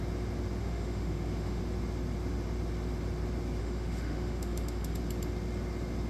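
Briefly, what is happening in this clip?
Steady fan-like room hum and hiss with a faint constant tone, and a few faint short ticks scattered through it.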